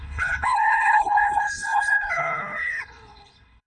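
A rooster crowing once: one long call that rises at the start, holds steady, then steps down and breaks off about three seconds in.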